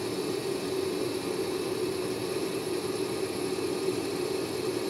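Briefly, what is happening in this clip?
Powder-bed 3D printer running: a steady mechanical hum and whir of its drives and recoater carriage, with no distinct strokes.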